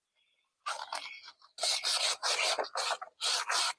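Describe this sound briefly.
A blade cutting into a banana plant's fibrous trunk.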